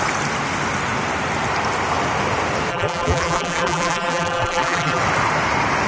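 Swollen, fast-flowing river after rain, rushing steadily past the bank in an even wash of moving water.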